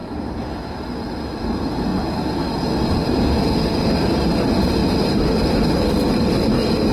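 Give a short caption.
Articulated street tram approaching and passing close by on curved track.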